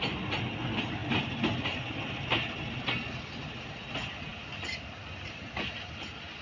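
A Pakistan Railways GEU-40 diesel-electric locomotive and its passenger coaches rolling past close by, the wheels clicking over the rail joints. The sound grows gradually quieter as the locomotive moves away and the coaches follow.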